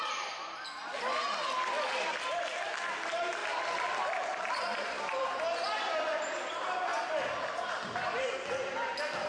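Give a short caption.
Indoor basketball game: a basketball bouncing on the hardwood court amid shouting voices of players and benches, echoing in a large gym.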